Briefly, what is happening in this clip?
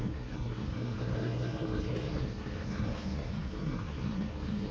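Motorcycle engine running steadily while riding, with wind and road noise rushing over the helmet microphone.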